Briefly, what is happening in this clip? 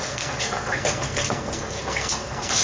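Water running from a kitchen tap.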